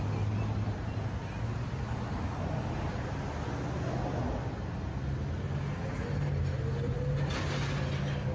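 City street traffic with a steady low rumble, mixed with wind noise on the microphone. A faint steady tone comes in about six seconds in, and a brief rushing swell follows around seven and a half seconds.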